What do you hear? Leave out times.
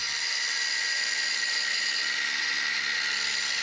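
Scattered knocks and clicks of a C-clamp being set on metal brackets over timber.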